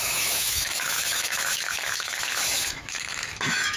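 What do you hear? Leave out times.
Aerosol spray paint can spraying onto paper in bursts: a short hiss.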